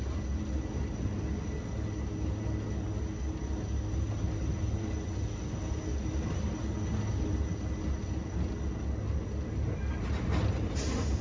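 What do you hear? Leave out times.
ALCO RS-1 diesel locomotive's six-cylinder turbocharged engine running under way, with a fast, even exhaust beat.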